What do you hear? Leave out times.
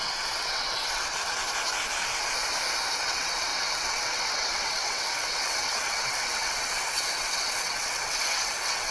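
Small pencil torch burning with a steady hiss, its flame held on a tractor radiator's tank to melt off old solder.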